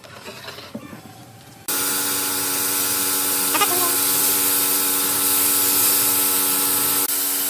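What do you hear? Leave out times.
Air spray gun hissing steadily as it sprays finish.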